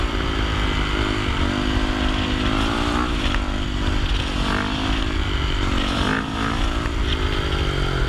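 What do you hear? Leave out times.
Motorcycle engine under way, revving up and dropping back over and over, its pitch climbing and falling repeatedly, with two brief breaks in the sound.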